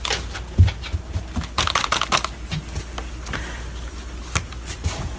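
Craft handling noise: a few short clicks and scratchy rustles as a paintbrush and a plastic paint bottle are worked against a plastic lid used as a paint palette, with a small cluster of them about two seconds in.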